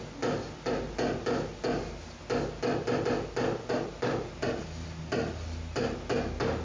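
A pen tapping and scraping on a touchscreen display as capital letters are handwritten: a run of short, sharp clicks at about three a second, unevenly spaced.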